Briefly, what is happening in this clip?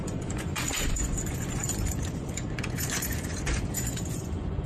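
A bunch of keys on a ring jangling while a key is worked in a double-cylinder deadbolt.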